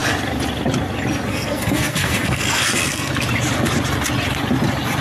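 Small boat on the water: water moving against the hull, with a low steady hum underneath and a few light knocks, the loudest about two and a half seconds in.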